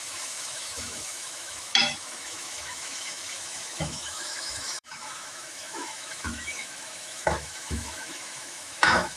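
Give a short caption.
Meat pieces frying in oil in an aluminium pan, sizzling steadily, while a metal ladle stirs them with scattered sharp clicks and scrapes against the pan.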